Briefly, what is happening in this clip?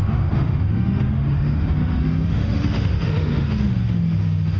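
Pickup truck engine revving hard as the truck ploughs through a mud pit, over a constant low rumble.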